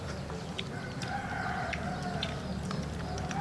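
A rooster crowing, one drawn-out call through the middle, over a string of sharp clicks from crab shells being cracked and picked apart by hand.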